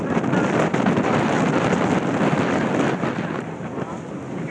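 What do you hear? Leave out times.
Wind buffeting a phone's microphone on a fishing boat at sea: a dense, rumbling rush of noise.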